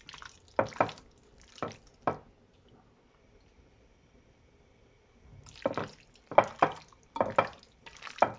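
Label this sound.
hands mixing food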